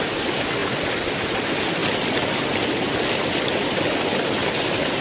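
Waterfall and river rapids: a steady, even rush of water cascading over a cliff and tumbling across shallow rocks.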